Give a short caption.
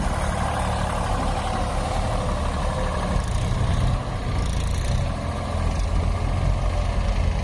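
Diesel engines of a backhoe loader and a farm tractor running.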